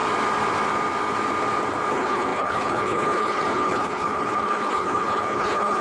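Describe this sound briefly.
Seibu New 101 series electric train running at speed, its traction motors giving a loud, steady high whine over wheel and track noise, heard from inside the cab of the leading motor car.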